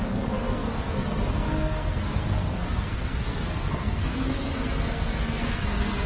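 Steady road traffic noise: cars and buses running and passing, with a continuous low rumble.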